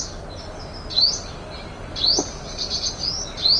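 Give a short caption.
Sunbird calling.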